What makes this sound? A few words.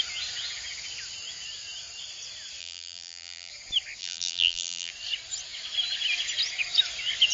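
birds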